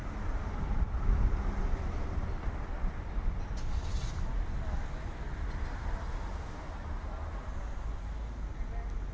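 City street traffic: vehicles running and passing on the road, with a steady low rumble and a short hiss about four seconds in. Passers-by's voices mix in.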